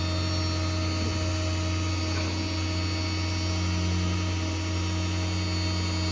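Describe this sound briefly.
A tow truck's winch drive running steadily during a recovery, a loud, even mechanical hum with a steady whine above it.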